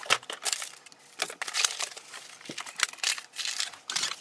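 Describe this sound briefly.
Packing being taken off an inkjet printer by hand: plastic wrapping rustling and crinkling, with foam packing blocks and the printer's plastic body scraping, clicking and knocking irregularly as they are handled.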